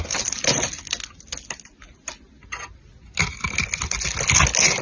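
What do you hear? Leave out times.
Knife slicing through bars of dry soap scored into a grid, with crisp crunching and crumbling as the small soap cubes and slivers break away. It comes in bursts of strokes separated by brief quiet gaps.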